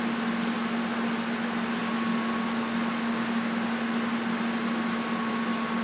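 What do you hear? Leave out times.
TIG welding arc from a Lincoln Square Wave TIG 200 running without a break: a steady buzz with hiss as weld metal is built up on the part.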